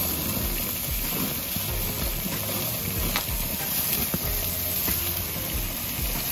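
Sausages and potato halves sizzling on a gas grill, a steady hiss.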